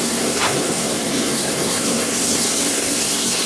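Oil sizzling steadily in a non-stick frying pan as minced ginger, garlic and dried sakura shrimp fry, stirred with a spatula.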